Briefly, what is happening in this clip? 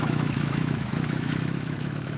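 Boat engine running steadily with a low hum over a constant hiss.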